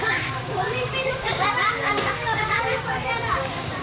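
Many children's voices talking and calling out at once, high-pitched and overlapping.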